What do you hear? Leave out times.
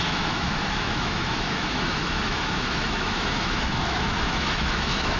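Nuremberg U-Bahn DT1 train running through a tunnel, heard from inside the carriage.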